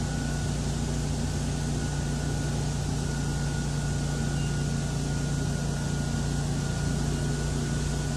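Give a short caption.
Buffalo Turbine Cyclone gas-powered industrial leaf blower running steadily at full power: a loud engine drone with a thin high whine over a heavy rush of air, blowing leaves out of a roadside ditch.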